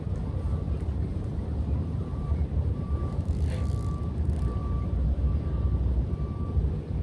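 Steady low outdoor rumble, with faint short high beeps repeating about every three quarters of a second through the middle of the stretch.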